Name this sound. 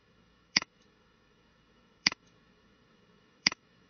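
computer mouse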